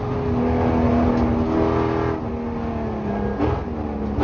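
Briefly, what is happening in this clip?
C5 Corvette Z06's LS6 V8 race engine heard from inside the cockpit at racing speed.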